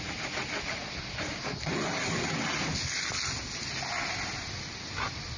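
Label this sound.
garden hose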